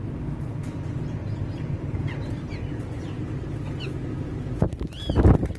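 Alexandrine parakeets giving a few short chirps, then near the end a loud burst of wing flapping with a squawk, over a steady low hum.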